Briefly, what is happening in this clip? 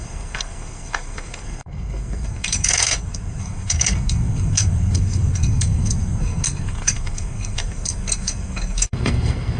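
Light metallic clicks and clinks of small steel engine parts and tools as hands work on an Isuzu 4BD2T diesel engine block.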